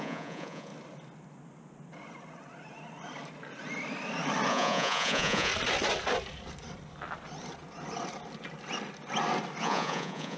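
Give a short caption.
Redcat TR-MT10E electric 1/10-scale RC monster truck running on a 3S battery: the motor whine rises and falls as the throttle is worked, with tyres churning loose dirt.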